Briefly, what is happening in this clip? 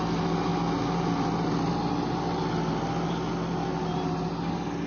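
Tractor engine running steadily.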